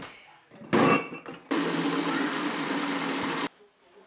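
Kitchen tap running water into a plastic bucket in a steel sink: a steady rush for about two seconds that stops suddenly near the end. Just before it, about a second in, a brief loud clatter of the bucket against the sink.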